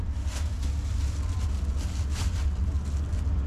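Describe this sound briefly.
Clear plastic bag crinkling in short rustles as it is filled and tied, over a steady low rumble of street traffic.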